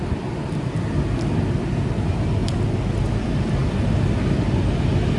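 Steady low rumble of road traffic, slowly growing louder, with a few faint clicks.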